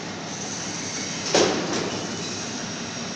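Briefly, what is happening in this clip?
Steady mechanical running noise of workshop machinery.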